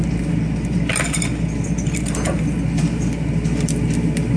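Cooking utensils clinking and scraping against a saucepan, with a cluster of light knocks about a second in and scattered ticks after, over a steady low hum.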